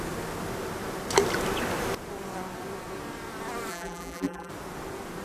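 Flying insects buzzing with a steady low hum, and one brief sharp sound about a second in.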